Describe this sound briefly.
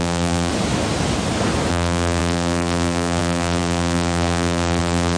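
Mountain stream cascading over boulders in a small waterfall: a steady, loud rush of water.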